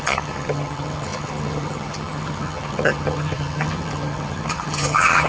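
Chocolate milk being sucked through a straw from a small drink carton: mouth clicks or gulps about half a second in and again midway, then a noisy slurp near the end.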